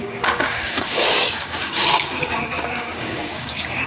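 Rubber floor squeegee (wiper) being pushed across a wet tiled floor, scraping water along, with a louder swish about a second in and a few light knocks of the blade.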